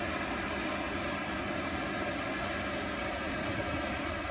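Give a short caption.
Boeing 757's auxiliary power unit.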